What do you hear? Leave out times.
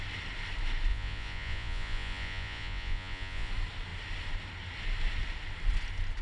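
Wind buffeting the microphone of a helmet-mounted camera on a mountain bike descending fast, over a steady hiss of tyres rolling on a dirt trail. The gusty low rumble rises and falls with the riding speed.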